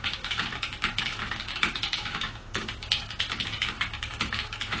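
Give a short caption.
Continuous typing on an LZ XE mechanical keyboard with lubed Cherry MX Red linear switches in a stainless steel plate.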